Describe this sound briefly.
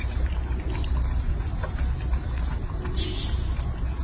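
Baby monkey eating longan fruit: scattered small clicks and smacks of chewing and handling the peeled fruit, over a steady low rumble.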